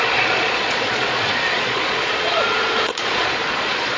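A single sharp pop of a fastball landing in the catcher's mitt for a strike, about three seconds in, over the steady murmur of a ballpark crowd.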